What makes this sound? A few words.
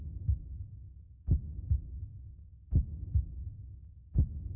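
thumping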